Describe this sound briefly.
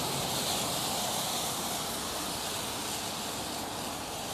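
Steady rushing noise of riding a bicycle on rain-wet streets.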